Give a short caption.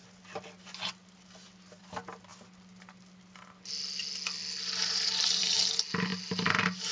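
Coffee being made in a ceramic mug: scattered clinks and knocks against the mug.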